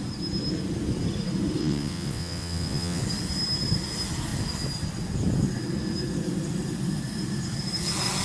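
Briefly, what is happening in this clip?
Tricopter's three 2216 900 kV brushless motors and 8x4.5 carbon-fibre propellers running steadily in flight, a continuous buzzing drone.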